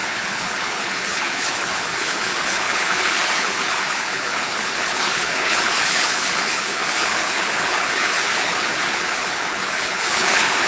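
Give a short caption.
Wind-driven waves washing and splashing against rocks and the shore: a steady hiss of surf that swells and eases.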